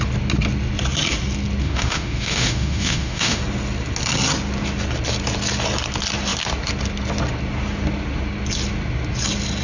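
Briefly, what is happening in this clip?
Masking tape being peeled off the edges of a sheet of watercolour paper, in a series of short, irregular ripping tears.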